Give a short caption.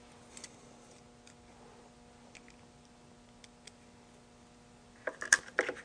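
Small screws being driven into a handheld radio's case with a small screwdriver: four or five bursts of rapid clicking and scraping, with pauses between them.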